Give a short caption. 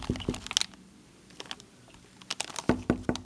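Handling noise close to the microphone.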